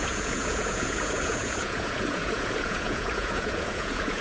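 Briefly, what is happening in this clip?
Steady trickling of water in a rice-paddy field.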